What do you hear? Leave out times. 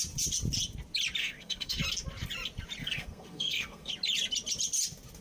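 Aviary birds, budgerigars among them, chirping and squawking in many short, high calls that overlap. A few low, muffled thumps come in between.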